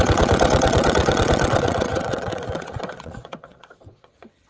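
Single-cylinder diesel engine of a tube-well water pump being shut off: its regular firing thuds slow down and fade over a couple of seconds, and the engine runs down to a stop near the end.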